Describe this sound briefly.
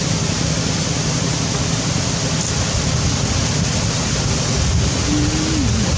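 Steady wind noise on the microphone, an even rushing hiss with low rumble and no distinct events.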